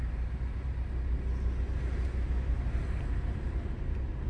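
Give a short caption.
A car's engine and road noise heard from inside the cabin while driving, a strong low rumble.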